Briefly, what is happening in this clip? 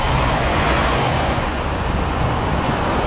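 Hong Kong double-decker tram in motion, heard from inside the car: a steady, loud rumble with a low hum, mixed with road traffic from the street.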